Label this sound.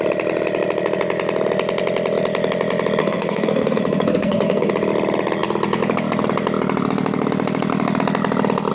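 chainsaw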